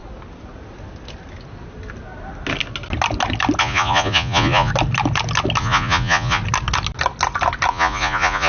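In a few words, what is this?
egg beating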